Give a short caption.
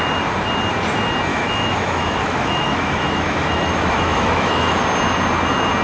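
Heavy construction machinery running with a steady rumble, while a warning beeper sounds in short repeated beeps.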